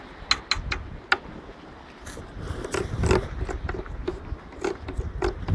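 A child clambering on wooden-slatted steps: a quick run of sharp clicks, then knocks and scrapes against the slats, with wind buffeting the microphone from about two seconds in.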